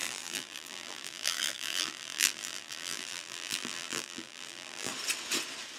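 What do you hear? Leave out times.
Tissue paper and plastic wrapping rustling and crinkling as a packed item is unwrapped by hand.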